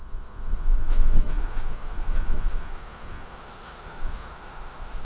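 Low, irregular rumble of wind buffeting the microphone, with a single sharp click just after the start.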